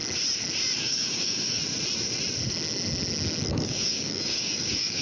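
Penn fishing reel working steadily against a hooked fish on a bent surf rod, a continuous high whir over the wash of surf and wind on the microphone.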